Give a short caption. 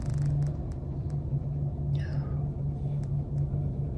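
Steady low hum and rumble of a car's interior with the engine running, heard from inside the cabin.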